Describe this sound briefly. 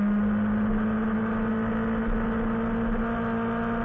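Yamaha motorcycle engine pulling uphill, its note falling and rising with the throttle.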